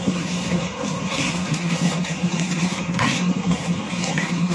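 Maida yeast dough being kneaded by hand on a countertop as butter is worked in: soft rubbing and squishing over a steady hum, with one sharper knock about three seconds in.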